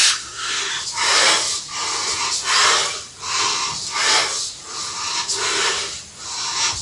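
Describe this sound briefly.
A woman's heavy breathing while doing side-lying oblique crunches.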